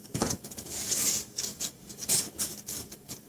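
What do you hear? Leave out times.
Six-week-old West Highland White Terrier puppies playing with a scrap of paper: many small, irregular ticks from claws on a tile floor, mixed with short rustles and crinkles of paper being pawed and tugged.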